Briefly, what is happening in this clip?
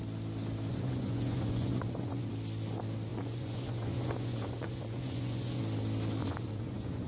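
Small boat's motor running steadily under way, a constant low hum.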